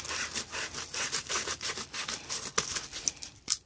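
Scissors cutting along the edge of a padded kraft mailer: a run of rasping snips, several a second, that thins out to a few sharp clicks near the end.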